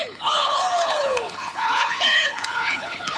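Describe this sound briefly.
High-pitched women's voices shouting calls during a football match, several overlapping, rising and falling in pitch throughout.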